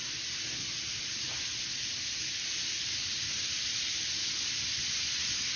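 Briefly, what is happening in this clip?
Steady high hiss that grows slowly louder, with faint scattered clicks and rustles of clothes being hung on a metal drying rack.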